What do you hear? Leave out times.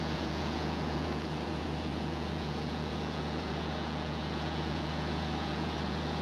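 Steady low drone of a railway locomotive at the station, unchanging in pitch, over an even hiss of rain.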